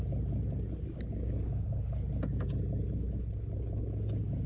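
Sportfishing boat's engine running steadily, a loud low drone, with a few light clicks now and then.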